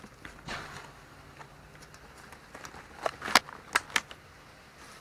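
Plastic trash bags rustling and crinkling as they are handled, with a few sharp clicks or knocks between about two and a half and three and a half seconds in.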